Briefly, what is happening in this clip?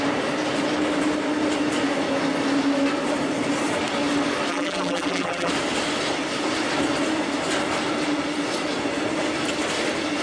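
Freight train tank wagons rolling past: a loud steady rumble of steel wheels on the rails with faint rhythmic clicks, and a steady whining tone from the wheels that rises slightly in pitch.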